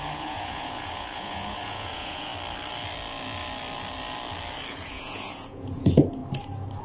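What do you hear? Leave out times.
Corded electric dog clippers running with a steady buzz as they trim the fur on a Maltese terrier's face and ear.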